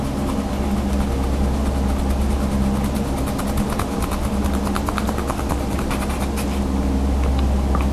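A plastic stick scraping and crumbling pressed eyeshadow powder out of its compact pan: a fast run of small, dry, scratchy clicks, with a louder scrape near the end. A steady low hum runs underneath.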